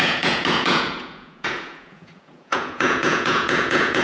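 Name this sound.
hammer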